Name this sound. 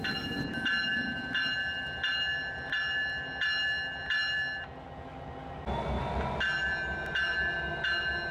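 crossing bell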